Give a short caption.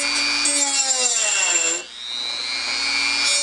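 Dremel rotary tool running at high speed with a small grinding stone dressing the teeth of a hole saw.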